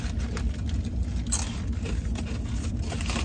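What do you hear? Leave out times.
Eating sounds: crunching and chewing on chips and a sandwich, with the paper wrapper crinkling in small scattered clicks, over a steady low hum inside a car.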